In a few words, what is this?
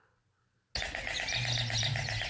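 bird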